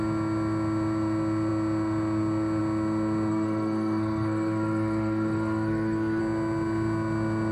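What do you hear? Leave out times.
Brushless electric motor and three-blade 9x6 propeller of a SkyWalker FPV plane in flight, picked up by the onboard camera as a steady drone with wind rush.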